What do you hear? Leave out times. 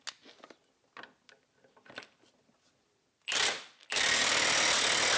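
Cordless impact wrench hammering the screw of a ball joint press, driving a rusted U-joint out through the axle shaft yoke.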